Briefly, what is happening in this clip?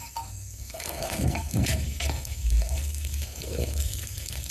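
Fish cooking over a wood campfire, sizzling with scattered crackles and pops as soy sauce hits the hot fish.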